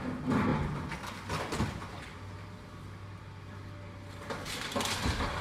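Excavator demolishing an old masonry building: a sharp crash right at the start and several knocks over the next two seconds, then a longer spell of crumbling, falling rubble in the second half, over the steady hum of the excavator's engine.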